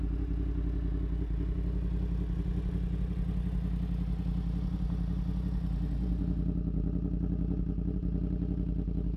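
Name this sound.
motorcycle exhaust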